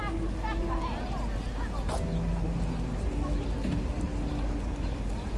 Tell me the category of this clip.
Soundscapes > Urban